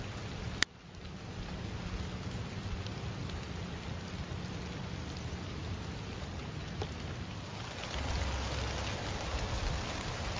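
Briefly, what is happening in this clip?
Steady rain falling on leafy fruit trees, an even hiss.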